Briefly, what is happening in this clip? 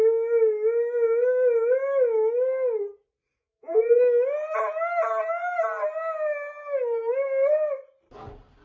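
A husky howling, two long wavering howls one after the other.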